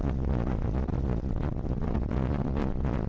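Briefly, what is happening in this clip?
Wind buffeting the microphone of a camera on a moving motorcycle: a loud, steady low rumble, with the motorcycle's road noise underneath.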